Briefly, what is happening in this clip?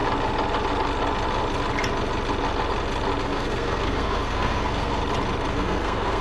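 A drill press motor runs steadily while a 3/16-inch twist drill bores through a small brass tube held in a vise.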